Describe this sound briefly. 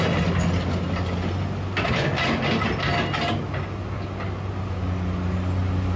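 Caterpillar 345CL hydraulic excavator's diesel engine running steadily, with a run of clicks and rattles while the boom and stick are raised.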